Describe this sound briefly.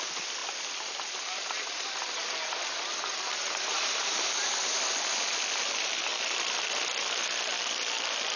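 Several small model steam engines running on compressed air, their exhaust making a steady hiss with a busy running clatter.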